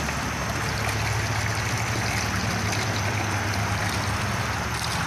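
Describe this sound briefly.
Water running from a garden hose into a metal dog water bowl, a steady trickling splash.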